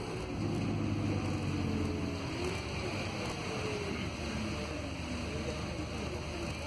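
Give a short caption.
Interior sound of a Volvo B5RH hybrid city bus under way: the steady low drone of its diesel-electric drivetrain with road noise, heard inside the passenger cabin.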